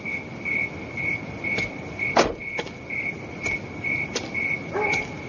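A cricket chirping steadily on one high pitch, about two chirps a second. A few faint clicks sound over it, with one sharper tap about halfway through.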